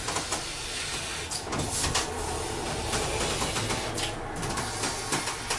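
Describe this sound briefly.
A blade drawn along a sheet of cold laminating film to trim it to width, a steady scraping hiss broken by short rustles and crinkles of the plastic film.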